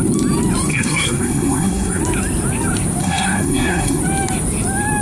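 Baby macaques giving a series of short arched whimpering calls, quick and close together at first, then slower, longer and lower in the second half, over a steady low background rumble.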